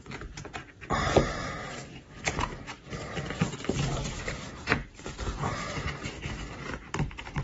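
Thin cardboard game inserts being handled and pushed into slots: scattered faint taps, scrapes and rustles.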